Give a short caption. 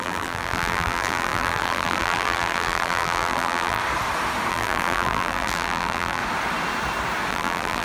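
Road traffic on a multi-lane city avenue.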